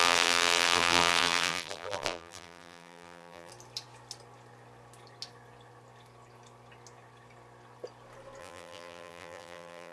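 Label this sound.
water pump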